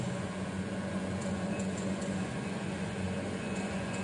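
A steady, low mechanical hum with no change in pitch or level.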